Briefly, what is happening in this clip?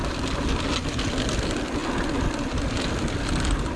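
Mountain bike rolling fast down a dirt singletrack, heard from the rider's own camera: a steady rush of tyre and wind noise with frequent small knocks and rattles as the bike goes over the trail.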